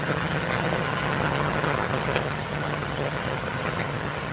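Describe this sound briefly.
Off-road SUV's engine running under load as the vehicle churns through slush, water and broken ice, the tyres splashing and crunching.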